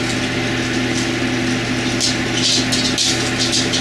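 Light, irregular clicks and taps from silver rods knocking against a glass jar as they are set in place, starting about halfway through, over a steady low electrical hum.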